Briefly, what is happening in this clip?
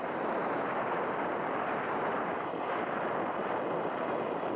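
Zip-line trolley pulleys running fast along the steel cable, a steady rushing whir mixed with wind on the microphone.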